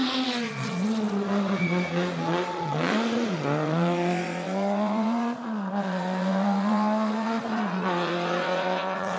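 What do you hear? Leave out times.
Rally hatchback engines revving hard on a hillclimb, the note climbing in pitch and dropping back again and again through gear changes and as they brake for the hairpins.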